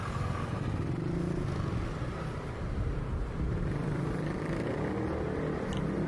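Street traffic: motorbikes and cars running past, loudest about a second in.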